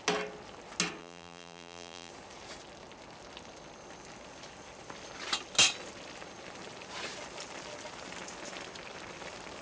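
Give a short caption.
Kimchi and pork stew sizzling and bubbling on a cast-iron cauldron-lid griddle, a steady hiss, with metal tongs and utensils clacking against the lid now and then.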